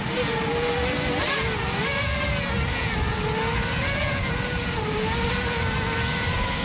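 Feima Robotics J.ME quadcopter drone's propellers whining in flight, the pitch wavering up and down as the motors adjust their speed.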